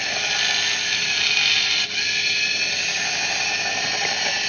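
Appbot Link robot's small electric gear motors whining steadily as it rotates under phone control, with a brief break about two seconds in.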